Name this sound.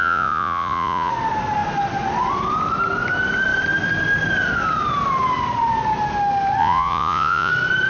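police siren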